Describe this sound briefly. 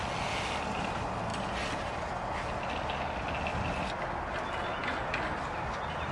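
Steady rushing outdoor background noise with a few faint knocks and clicks as a BMX bike is lifted onto a car roof bike rack and set into its clamp.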